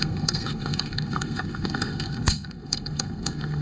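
Small plastic clicks and rattles from handling a Bandai Digivolving Spirits Agumon action figure as a claw piece is fitted onto its arm, with one sharp snap about two and a half seconds in.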